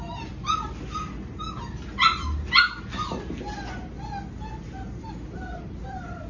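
Seven-week-old golden retriever puppies whining and whimpering in a run of short calls, many falling in pitch, with three louder sharp yips about a half, two and two and a half seconds in.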